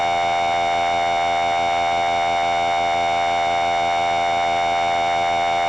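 Emergency Alert System attention signal: a loud, steady two-tone alarm, the 853 Hz and 960 Hz tones sounding together, held unchanged and cutting off abruptly near the end.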